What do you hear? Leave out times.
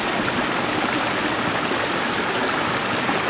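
Shallow creek water flowing over bedrock ledges and around rocks: a steady rushing and trickling.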